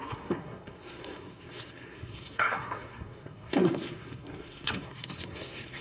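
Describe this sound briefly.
Heavy cast-metal brake caliper on a 2003 Workhorse W22 chassis being handled and fitted back over the disc rotor: scattered metal clunks and clinks, a few with a brief ringing tone.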